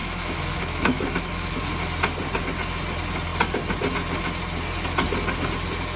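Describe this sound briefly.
Side-loading garbage truck's diesel engine running steadily while its hydraulic arm lifts and tips wheelie bins.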